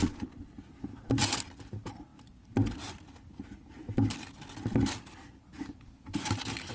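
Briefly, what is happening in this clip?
Finger flicks and taps at a beetle in a porcelain basin: about eight sharp clicks and knocks, irregularly spaced.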